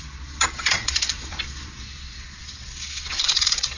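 Sharp metallic clinks from a socket wrench being fitted onto a car's axle nut: a few single clicks about half a second in, then a quick run of even ratchet clicks near the end.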